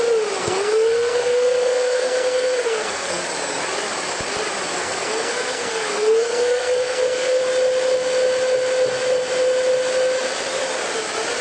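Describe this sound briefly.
Corded electric drill with a paddle mixer attachment churning clay mortar in a plastic bucket.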